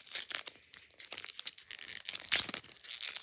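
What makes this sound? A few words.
card pack wrapper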